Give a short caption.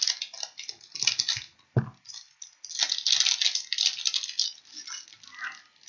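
Foil wrapper of a 2020 Bowman baseball card pack crinkling and tearing open in the hands, in three spells of crackle.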